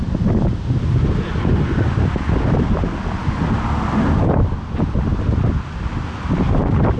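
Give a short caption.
Street ambience of road traffic passing, with wind buffeting the microphone in a steady low rumble.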